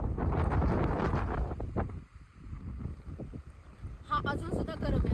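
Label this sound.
wind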